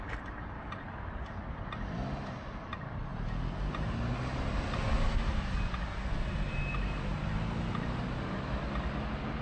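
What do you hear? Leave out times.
A motor vehicle driving past.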